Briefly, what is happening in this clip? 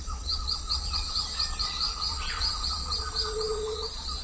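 Tropical rainforest ambience at daybreak: steady high insect buzzing and trilling.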